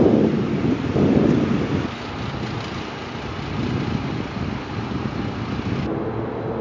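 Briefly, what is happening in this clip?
City street ambience.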